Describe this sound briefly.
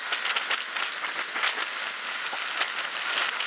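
A ferry boat under way through choppy water.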